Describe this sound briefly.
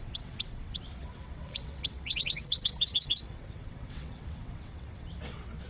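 European goldfinch calling: short, sharp chirps now and then.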